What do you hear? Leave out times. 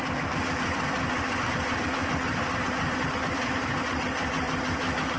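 2001 Yamaha 225 HP OX66 Saltwater Series II two-stroke V6 outboard running steadily at idle in a test tub of fresh water. Its cooling system has just been vinegar-flushed and its water pump replaced, and it is being run to see whether the overheat condition is cured.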